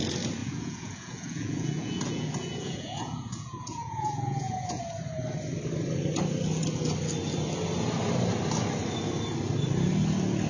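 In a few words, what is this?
street traffic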